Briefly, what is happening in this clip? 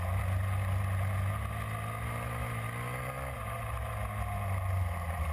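Snowmobile engine running hard at speed, its revs rising and falling as the throttle is worked.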